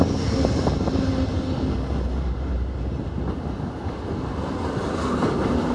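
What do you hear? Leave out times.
Amtrak passenger train led by a GE Genesis P42DC diesel locomotive passing close by, its wheels clacking over rail joints under a steady rumble that grows louder as the cars go past.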